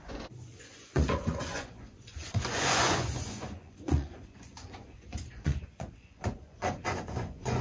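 Cardboard box of a new microwave oven being handled and worked open by hand: scattered knocks and clicks, with a longer scraping rub about three seconds in.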